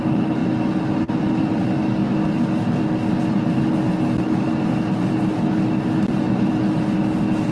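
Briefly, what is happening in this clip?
Ninja air fryer running with a steady, even hum while it cooks battered catfish fillets.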